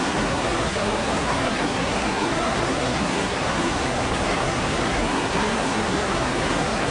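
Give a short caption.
Steady, unchanging rushing of fast whitewater, an even roar with no breaks.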